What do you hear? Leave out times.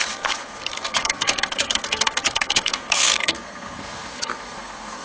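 Vintage Bar-Let portable typewriter being typed on one key at a time, each typebar striking the platen with a sharp clack.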